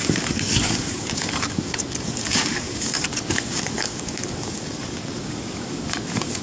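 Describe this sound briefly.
A puppy scrabbling and rooting about on towels in a cardboard box.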